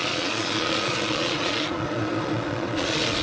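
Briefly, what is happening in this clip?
Drum floor sander with 24-grit paper running over warped mahogany deck boards, a steady motor whine under the rough grinding of the drum on the wood.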